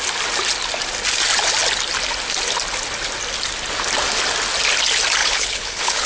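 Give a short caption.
Moving water.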